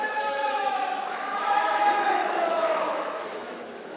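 A person's voice with long drawn-out syllables, echoing in a large hall, fading out near the end.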